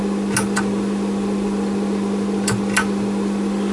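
Loudness pushbutton on a Kenwood KA-3700 amplifier's front panel being pressed and released, four short clicks in two pairs, about half a second in and again near three seconds, over a steady low hum.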